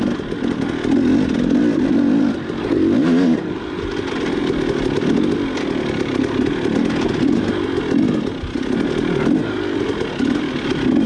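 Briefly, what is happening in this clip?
Enduro dirt bike engine ridden on a trail, its revs rising and falling continually as the rider works the throttle, with a few short knocks.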